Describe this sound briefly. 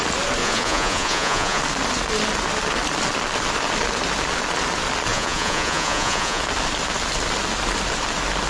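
Steady rain falling.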